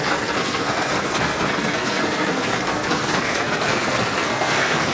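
Heavy rain pouring down in a hailstorm: a loud, steady hiss of countless drops pelting the hail-covered ground.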